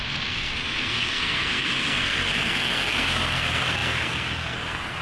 Sound effects > Vehicles
Car00087192CarSinglePassing
Sound recording of a single car driving down a road. The recording was made on a rainy, winter day. The segment of the road the recording was made at was in an urban environment without crosswalks or streetlights. Recorded at Tampere, Hervanta. The recording was done using the Rode VideoMic.
automobile, rainy, drive, car, field-recording, vehicle